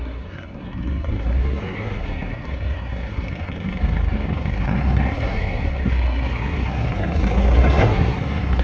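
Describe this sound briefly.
Mahindra Bolero Camper 4x4 pickup's diesel engine running at low speed as the truck crawls over rough dirt.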